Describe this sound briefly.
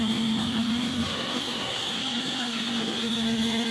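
Festool random orbital sander running steadily as its pad works over a painted wooden door, taking the paint down to bare wood.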